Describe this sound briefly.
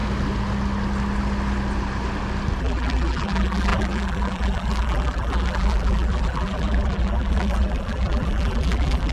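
Bicycle rolling along a paved path, with wind buffeting the camera microphone over the sound of the tyres, and a steady low hum that drops out now and then.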